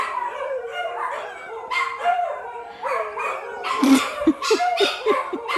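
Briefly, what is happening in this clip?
Several dogs howling together in an overlapping chorus, mixed with yips.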